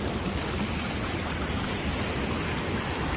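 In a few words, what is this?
stream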